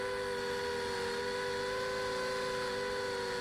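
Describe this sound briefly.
FPV quadcopter's electric motors and propellers whining loudly, heard from the drone's own onboard camera.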